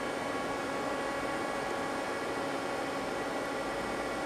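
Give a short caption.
Steady hum of running machine-shop equipment: an even hiss carrying several steady tones.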